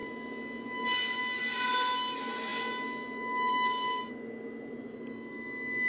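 Coiled-wire resistor load bank singing a steady, high, buzzy tone as a bridged Crest V900 PA amplifier drives a sine test signal into it at high power. It is really loud, swells about half a second in, eases, and swells again near the end. The owner puts the noise down to magnetism making the coils and the metal box vibrate.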